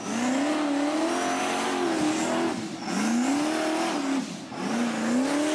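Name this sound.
buggy engine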